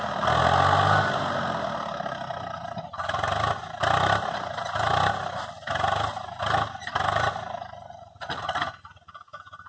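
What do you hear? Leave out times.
Tractor engine running under load, driving the hydraulic tipper that raises a trailer full of manure, with people talking over it.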